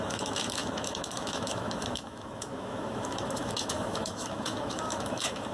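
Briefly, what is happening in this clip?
Small plastic accessory bags crinkling and rustling in the hands, with irregular light clicks as the parts inside knock together.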